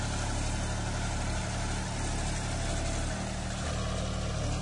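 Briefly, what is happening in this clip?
A John Deere 5310 tractor's three-cylinder diesel engine running under load as it works through loose river sand.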